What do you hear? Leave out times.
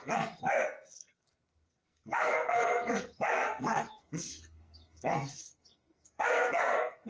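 Small dog barking in quick volleys of several barks at a time, with short pauses between the volleys, while play-fighting with a cat.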